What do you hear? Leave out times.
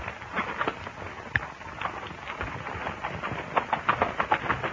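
Horses' hooves clopping on dirt as riders set off.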